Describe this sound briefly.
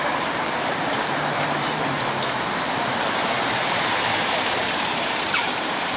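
Buses running in street traffic.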